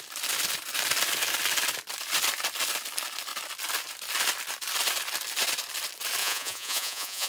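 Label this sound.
plastic bag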